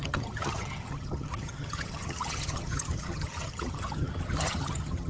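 Wind buffeting the microphone on a fishing kayak at sea, with water lapping against the hull. Scattered light clicks and knocks run throughout.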